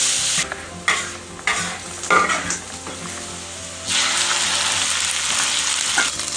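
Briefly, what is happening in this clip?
Rabbit meat frying in hot oil in a large wok: a loud, even sizzle from the first moment as the meat goes in, stirred with a metal spoon. Later, with chopped dried chillies in the wok.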